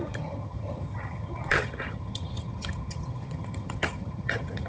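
Small clicks and taps of hands handling an Arduino board, hobby servos and their plastic wire leads, with one sharp click a little under two seconds in and a few lighter ones later.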